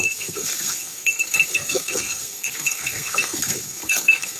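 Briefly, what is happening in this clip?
A small bell carried by a hiker, a bear bell, jingling over and over with the walking, with the knocks and scuffs of footsteps on the trail between the rings.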